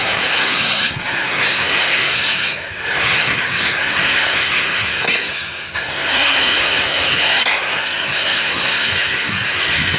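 Electric arc welding on a steel channel frame: a steady hiss, broken off briefly twice, about a third of the way in and a little past halfway.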